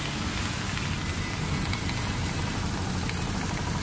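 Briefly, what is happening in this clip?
Richpeace large-area rotating-head CNC sewing machine running and stitching upholstery fabric, a steady low machine hum at an even level.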